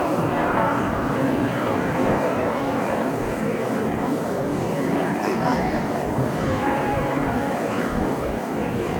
tondatei.de: palma de mallorca, la seu, atmo, kirche - tondatei.de: aplma de mallorca, la seu, atmo, kirche
kirche kathedrale hall
Palma, Spain